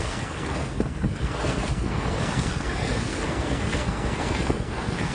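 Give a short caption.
Wind buffeting the microphone over the wash of a calm sea, a steady rumbling noise broken by frequent small crackles.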